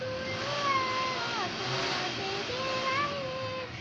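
A young girl singing, holding long notes that bend up and down in pitch.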